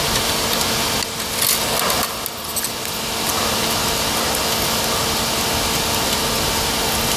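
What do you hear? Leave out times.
Knocks and rattles of fence wire and a wooden stick being handled while a brace wire is twisted tight on a wooden corner post, over a steady hum. The sound drops out abruptly several times, with quick runs of clicks.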